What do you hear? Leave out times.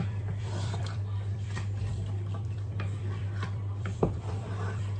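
Wooden spatula stirring food in a pot.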